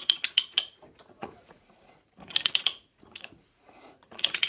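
Ratchet pipe-threading stock and die clicking in three quick bursts about two seconds apart, its pawl ratcheting as the handle is swung back between cutting strokes. The die is being started on the end of a half-inch low carbon steel pipe, with the teeth being pushed to bite into the steel.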